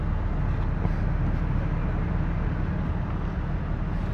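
Steady low rumble of vehicle engines and road noise heard from inside a car cabin.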